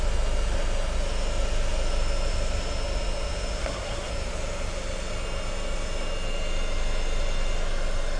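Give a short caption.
Heat gun blowing steadily, its fan and rushing hot air drying isopropyl alcohol off a freshly cleaned circuit board, with a faint motor hum and whine underneath.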